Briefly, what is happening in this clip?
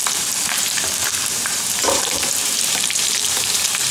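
Marinated chicken pieces deep-frying in hot oil: a steady sizzle full of small crackles and pops, with a perforated steel skimmer stirring through the pan as the fully fried pieces are lifted out.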